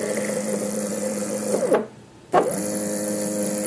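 Y-axis stepper motor, driven at 1/8 microstepping, whining with a steady tone as it is jogged. It stops about two seconds in, is silent for about half a second, then runs again.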